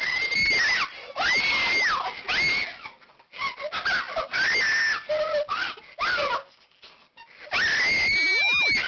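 A girl screaming over and over: a run of loud, high-pitched screams about a second each, with a longer one near the end.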